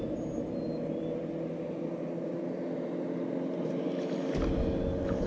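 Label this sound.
engine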